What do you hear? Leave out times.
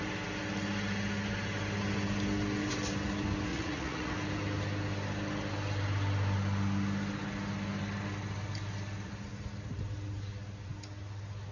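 Petrol lawn mower engine running steadily.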